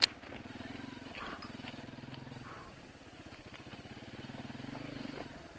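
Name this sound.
dirt bike engine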